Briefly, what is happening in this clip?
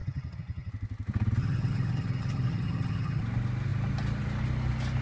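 A vehicle engine idling with an even pulse.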